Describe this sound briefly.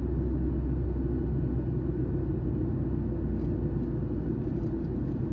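Steady, loud low rumble of a Boeing 737's jet engines and airflow, heard from inside the cabin.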